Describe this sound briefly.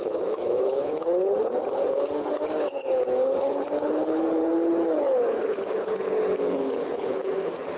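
Wind and road noise from a moving bicycle on a city street, with passing car traffic.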